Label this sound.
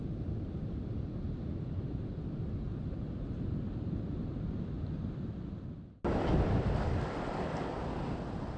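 ocean surf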